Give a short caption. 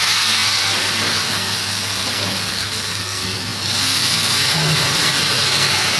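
Batter sizzling on a hot black iron griddle (tawa).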